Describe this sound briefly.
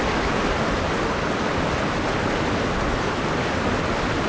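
Steady rush of a flowing river.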